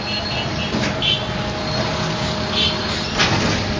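Steady urban traffic rumble from running vehicles, with a couple of short high chirps and a brief knock about three seconds in.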